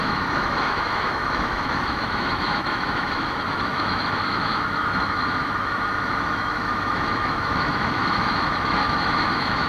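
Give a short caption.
A vehicle driving steadily along a road: constant engine and road noise with no change in pace.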